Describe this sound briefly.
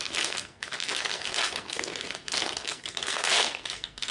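Plastic blind-box packaging crinkling and crackling as it is handled and unwrapped by hand. It comes in stop-start bursts with short pauses and a few sharp clicks.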